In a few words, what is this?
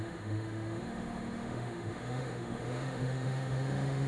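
tractor engine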